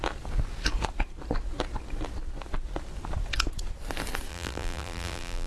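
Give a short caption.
Close-miked crunching and chewing of a frozen ice cream bar with a hard coated shell: sharp crackly crunches as the shell breaks between the teeth, with a fresh bite into the bar late on.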